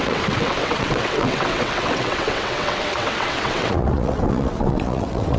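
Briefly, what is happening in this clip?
Heavy rain falling with rumbling thunder.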